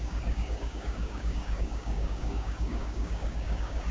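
Steady low rumble with a faint hiss underneath: the recording's background noise, with no distinct event.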